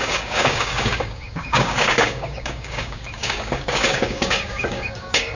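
Charcoal fire in a metal basin being fanned with a flat wooden board: a series of whooshing strokes of air, pushing the coals hotter for grilling.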